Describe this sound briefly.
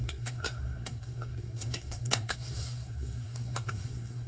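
Fingertips patting hydrating gel onto the face and neck: a run of irregular quick taps, over a steady low hum.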